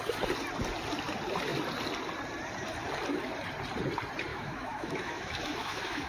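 Small sea waves washing on the shore, a steady wash of surf.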